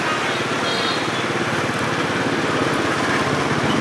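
Small motorbike engine running steadily at low speed under a pillion rider, with road and wind noise.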